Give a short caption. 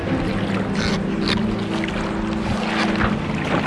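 Ocean surf and water splashing around a bodyboard, picked up close on a waterproof action camera at the water's surface, with wind on the microphone.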